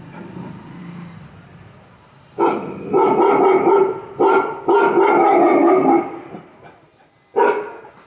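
Large mastiff-type guard dog barking: a run of loud barks from about three to nearly six and a half seconds in, then one more about seven and a half seconds in. This is alarm barking at an intruder it has spotted.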